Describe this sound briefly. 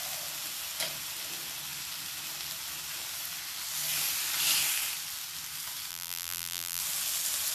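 Marinated beef steak with sliced onions and peppers sizzling on a Korean barbecue grill pan, with a couple of sharp clicks of chopsticks against the pan.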